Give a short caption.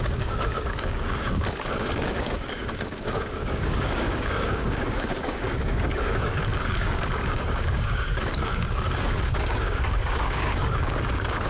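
Wind rushing over an action camera's microphone, with the noise of mountain bike tyres rolling over a dirt trail on a descent.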